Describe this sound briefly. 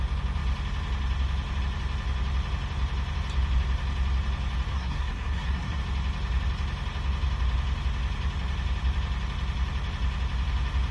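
Heavy engine idling steadily.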